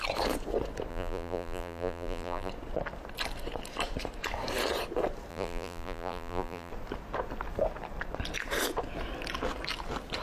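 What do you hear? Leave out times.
Close-miked eating: biting into and chewing pieces of braised beef tendon coated in spicy sauce.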